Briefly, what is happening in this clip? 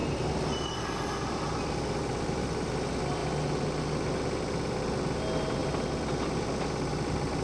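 Hanshin Railway electric train running at a station platform.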